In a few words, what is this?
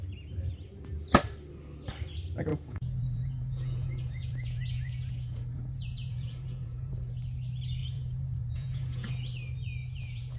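bow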